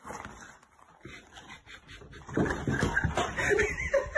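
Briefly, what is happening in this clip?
A person laughing quietly under their breath, with scattered rustling and clicking.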